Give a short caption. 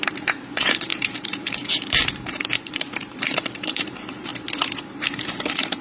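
Foil wrapper of a Panini Prizm football card pack being torn open and crinkled by hand.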